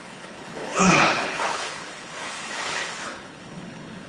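A man's short breathy exhale or snort about a second in, followed by fainter rustling as he shifts while lying on the floor.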